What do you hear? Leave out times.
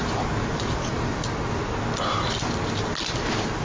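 Scattered soft clicks and rustles of small things being handled, over a steady low room hiss.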